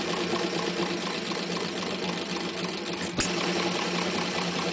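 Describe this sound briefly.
A 1/3-scale Tochtrop model of an Economy hit-and-miss engine running with buzz-coil ignition: a steady, rapid mechanical clatter as the flywheels carry it through its miss cycles.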